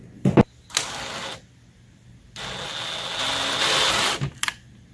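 DeWalt 20V cordless drill boring a twist bit through the wall of a PVC pipe clamped in a bench vise: a short run, then a steadier run of about two seconds. A sharp knock comes about half a second in.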